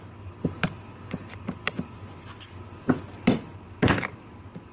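Small screwdriver prying and twisting at the crimped metal tabs on an auxiliary coolant pump's housing: a scatter of light clicks and taps, with two louder knocks about three and a half and four seconds in.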